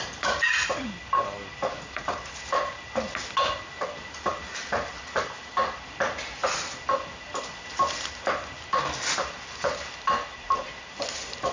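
Kitchen knife slicing pork sausage on a wooden cutting board: a steady run of knocks, about two a second, as the blade goes through and strikes the board.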